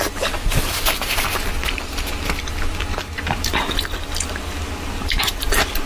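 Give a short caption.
Close-miked wet chewing of sauced pork intestines, with many sharp, sticky mouth clicks and smacks.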